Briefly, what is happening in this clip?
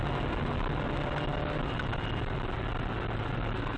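Car engine and road noise heard from inside the cabin through a dashcam microphone, a steady, loud, deep drone as the car pulls uphill.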